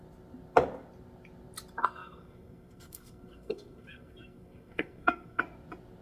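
Scattered short clicks and small mouth noises, such as lip smacks, while crispy fried fish is handled and torn apart by hand, with a brief crackle a little before the end.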